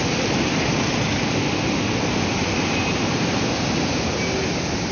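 Steady rush of water discharging through a river barrage's spillway gates.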